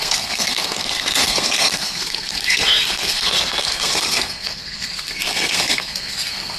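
A knife scraping and trimming the dirt-caked stems of freshly picked bolete mushrooms, amid rustling of dry leaves, in irregular small scrapes and clicks.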